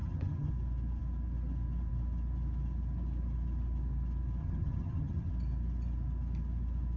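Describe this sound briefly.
Steady low machine hum with a thin constant tone above it, unchanging throughout, and a few faint clicks.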